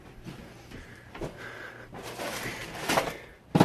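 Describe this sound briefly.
Household objects being handled and moved while rummaging: scattered light knocks and rustling.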